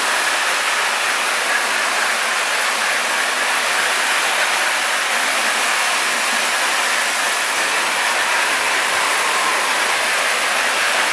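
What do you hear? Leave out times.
Several electric toy trains running at once on three-rail tinplate track: three Marx 1666 locomotives and a Canadian Pacific Jubilee tin-lithograph set. Their motors and wheels make a steady, even whirring rumble.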